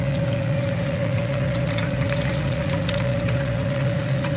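Chunks of meat sizzling and crackling in hot oil in a frying pan, with many short sharp pops scattered through. Under it runs a steady hum with a constant tone.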